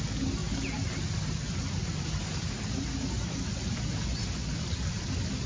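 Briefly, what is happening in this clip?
Steady low outdoor rumble.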